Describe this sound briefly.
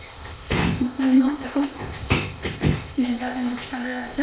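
A steady, faint high-pitched whine or trill.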